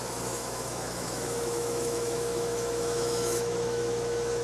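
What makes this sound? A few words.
table saw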